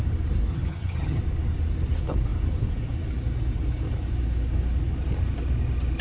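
Vehicle engine idling, a steady low rumble heard from inside the cab, with a single sharp click near the end.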